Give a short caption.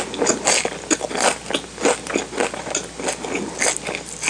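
Close-miked crunching and chewing of a toasted Nutella sandwich's crisp bread crust, with bite after bite all through.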